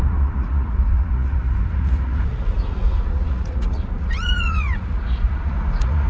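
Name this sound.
kitten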